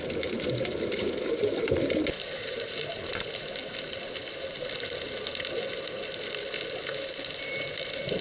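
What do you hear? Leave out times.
Scuba diver's exhaled bubbles gushing from the regulator underwater.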